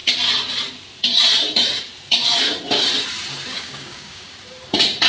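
Tomato-onion masala sizzling in a kadai as it is stirred with a metal spatula: the sizzle flares up in short hissing bursts, three about a second apart and one more near the end, each dying away quickly.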